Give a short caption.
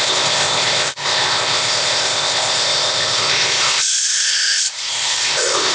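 Band saw running and crosscutting wood, each cut a brief louder stretch over the steady motor hum.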